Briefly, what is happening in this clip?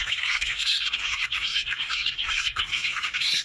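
Yellow-vented bulbuls (trucukan) calling together in a dense, continuous, noisy chatter.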